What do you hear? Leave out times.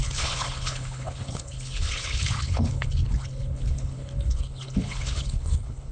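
Water poured from a plastic jug into a plastic basin, trickling and splashing onto a blanket as it is wetted for washing.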